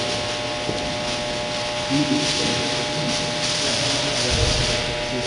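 Steady hiss with faint, indistinct voices.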